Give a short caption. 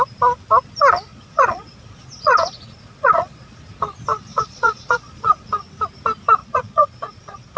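A man's nasal imitation of a grey francolin (teetar), made with a hand cupped over the nose.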